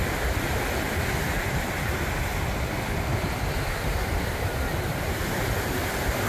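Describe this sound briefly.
Atlantic surf washing steadily onto a flat sandy beach, with wind on the microphone.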